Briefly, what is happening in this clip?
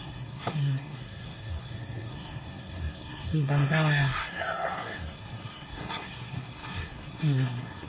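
Rooster crowing faintly a few times.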